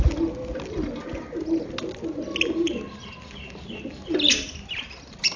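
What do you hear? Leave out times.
A flock of budgerigars feeding together: short bursts of high chirping and chatter over a lower, repeated pulsing call, with scattered sharp clicks and a few low thumps.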